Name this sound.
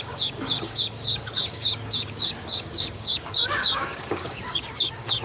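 duckling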